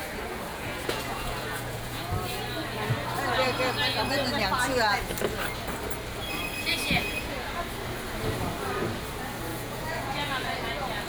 Xiangshang Market, West Dist., Taichung City - Walking through the market
Walking through the market, Traffic sound, The vendor sells sound